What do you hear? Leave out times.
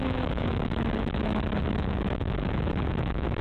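Sportbike engine heard from on board the bike.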